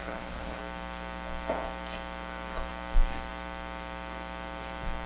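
Steady electrical mains hum with a stack of overtones, carried through the sound system, with a soft thump about three seconds in and a few faint rustles.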